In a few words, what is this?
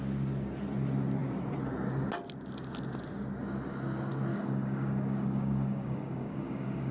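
mechanical hum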